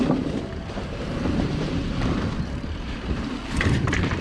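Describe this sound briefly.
Wind rushing over an action camera's microphone at downhill speed, over the rumble of a YT Capra Uncaged 9 mountain bike's tyres on dirt, loose stones and wooden boards, with the bike's chain and frame rattling and knocking over the bumps.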